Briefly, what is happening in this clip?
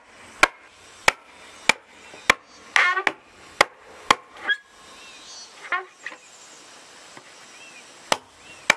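A wooden club beating the back of a machete blade that is wedged into a green bamboo pole to split it lengthwise.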